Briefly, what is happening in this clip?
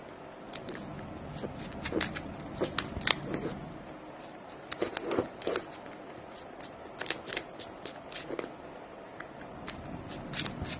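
Small sharp clicks or snips in irregular flurries over a quiet background.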